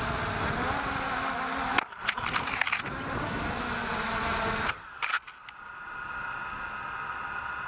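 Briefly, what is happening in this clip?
MJX Bugs 3 quadcopter's brushless motors and propellers buzzing loudly in flight.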